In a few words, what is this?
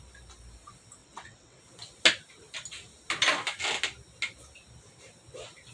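paper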